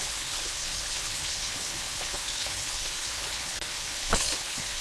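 Steady outdoor hiss, then about four seconds in a single short sharp snap as a fish slingshot's rubber bands are released to fire a shot at a fish in the water.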